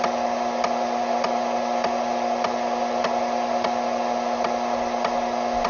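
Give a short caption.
Floppy disk drive running.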